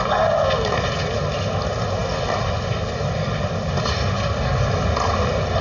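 Tennis racket striking the ball on a serve, a single sharp crack at the very start, followed by a few fainter ball strikes of the rally over a quiet crowd background.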